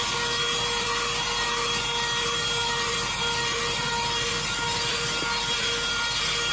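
GoMechanic Proton 6000 handheld car vacuum cleaner running at full speed: its motor whines at a steady pitch over the hiss of suction as the nozzle sucks dirt off a car floor mat, with a couple of faint ticks.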